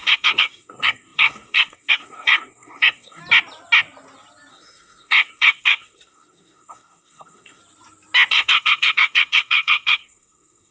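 Untrained cucak jenggot (grey-cheeked bulbul) calling in rapid runs of harsh, chattering notes, about eight a second: a run at the start, scattered notes over the next few seconds, a short burst around five and a half seconds in, and a longer run from about seven and a half to nine and a half seconds in.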